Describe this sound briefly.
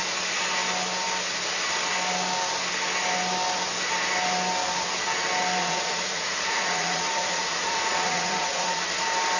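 DMG MORI CMX1100V vertical machining center high-speed milling a metal block dry with a Sandvik end mill in a hydraulic holder: a steady high hiss of the spindle and cut, throwing hot chips.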